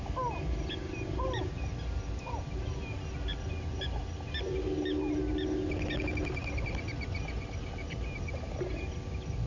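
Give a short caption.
Wild birds calling around a waterhole: short high chirps repeat throughout.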